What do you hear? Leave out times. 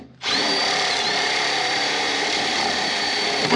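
Cordless drill boring a starter hole through the white vent trim piece, the hole from which a jigsaw cut will be started. It runs briefly.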